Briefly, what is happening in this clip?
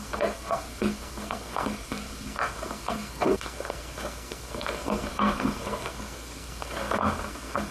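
Two-piece silicone cake-pop mold being fitted together and pressed shut by hand: irregular soft taps and clicks of silicone against silicone and the tabletop.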